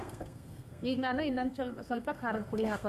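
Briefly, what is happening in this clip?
A wooden spatula stirs a dry-fried peanut and spice mixture in a hot nonstick kadai, with a light sizzle.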